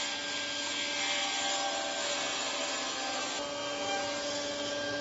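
Table saw running and ripping a board, heard faintly as a steady hum with a high hiss. The hum jumps to a higher pitch a little past halfway.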